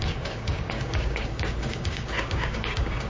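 Foam nail buffer block rubbed back and forth over false nail tips in a quick series of short scratchy strokes, buffing the surface so the dip powder will adhere.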